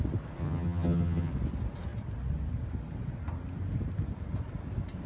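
Street noise heard while riding along: a steady low rumble of wind buffeting the microphone mixed with passing road traffic, with a few faint ticks.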